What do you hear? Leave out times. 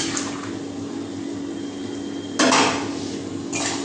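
A spatula knocking and scraping against steel woks while potato curry is stirred, irregular clinks and taps.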